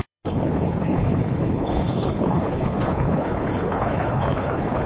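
Steady rush of wind and road noise from a moving motorcycle, with its engine running underneath. The sound cuts out completely for a moment shortly after the start and again just before the end.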